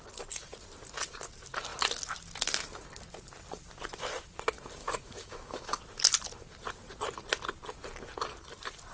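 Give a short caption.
Close-miked chewing and biting of deep-dish pizza: crust crunching and wet mouth clicks, many quick irregular clicks one after another.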